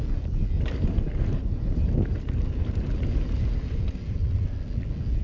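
Mountain bike rolling fast down a dirt singletrack, with wind noise heavy on the rider's camera microphone, tyre noise and occasional clicks and rattles from the bike over bumps.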